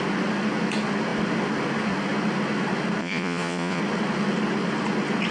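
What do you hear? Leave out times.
A steady background hum and hiss, like a room air conditioner or fan. Over it come a few faint, short, wet clicks of chewing and of fingers handling boiled seafood.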